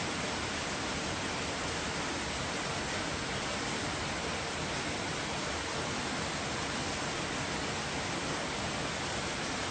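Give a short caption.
Heavy rain falling steadily, a dense even hiss with no breaks.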